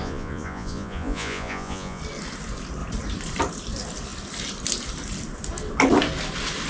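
Water pouring from a plastic watering can and splashing into potted plants, with a few brief light knocks and clicks.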